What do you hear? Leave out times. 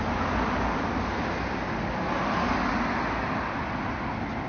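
Road traffic on a village street: a steady rumble of passing vehicles, with several cars swelling up and fading away as they go by.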